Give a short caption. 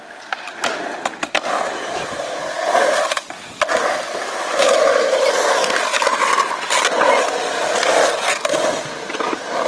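Skateboard wheels rolling over a concrete bowl.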